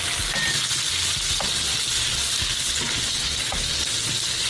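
Bacon lardons frying in a hot cast-iron skillet with a steady sizzle, beside bratwursts simmering in beer in a second cast-iron pan as metal tongs turn them. A few light ticks sound over the sizzle.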